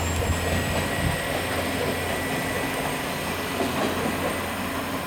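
KiHa 40-series diesel railcar pulling away. Its low engine drone fades about a second in as it recedes, with a few clicks of wheels over rail joints.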